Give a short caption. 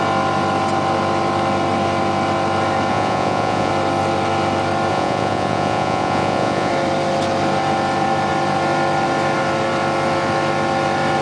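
Boeing 777 jet engines running at climb power just after takeoff, heard inside the passenger cabin: a loud, steady noise with several steady humming tones.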